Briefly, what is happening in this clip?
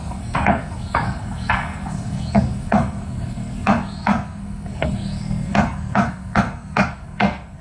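Hammer striking nails into the wooden plank wall of a cabin.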